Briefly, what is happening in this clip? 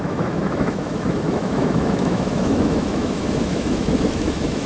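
Steady heavy rain with thunder rumbling.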